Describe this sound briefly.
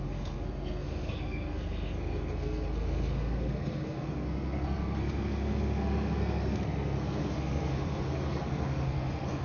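Inside a city transit bus under way: a steady engine and drivetrain drone with a whine that rises and falls in pitch as the bus speeds up and slows.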